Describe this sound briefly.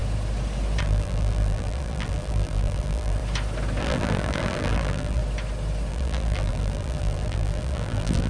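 1979 Ford F600 dump truck's V8 gas engine idling.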